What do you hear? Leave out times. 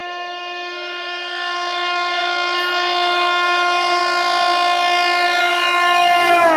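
Indian Railways electric locomotive sounding one long, steady horn note as it approaches at speed, growing louder.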